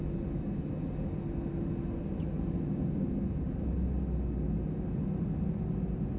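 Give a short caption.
Airbus A320-200 jet engines heard from inside the cabin, spooling up to takeoff thrust. A loud low rumble carries on throughout.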